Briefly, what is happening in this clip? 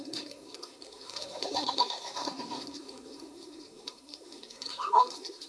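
Racing pigeons cooing softly.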